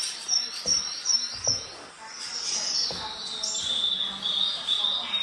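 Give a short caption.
Birdsong from a cat-entertainment video played through an Amazon Echo Show's speaker.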